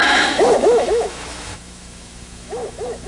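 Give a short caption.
Owl hooting at night.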